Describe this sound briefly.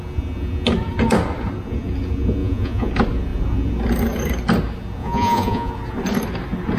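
Wrench tightening a nut on a landing-gear bracket bolt: irregular metallic clicks and knocks, with a few short squeaks, over a steady low hum.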